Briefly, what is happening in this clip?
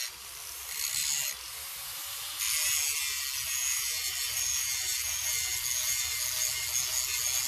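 Electric angle grinder with an abrasive disc grinding rust off a steel farm-tool blade: a steady high grinding rasp over the motor's steady whine.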